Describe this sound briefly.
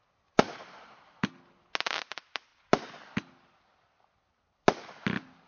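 Red Rhino 'Private Property' 16-shot firework cake firing in sequence.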